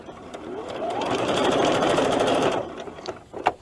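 Domestic electric sewing machine stitching lace onto fabric: it speeds up about a second in, runs steadily for under two seconds, and stops, with two short clicks after it.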